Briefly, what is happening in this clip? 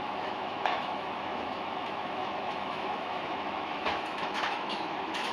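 Steady rushing noise of a kitchen cooker-hood extractor fan running over the hob.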